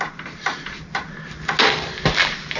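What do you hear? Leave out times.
Rear brake adjusting nut spun by hand up the threaded brake rod of a 1970 Honda CB/CL 350, making faint, irregular metal ticks and clicks.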